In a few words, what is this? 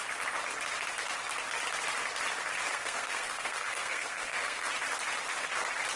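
applause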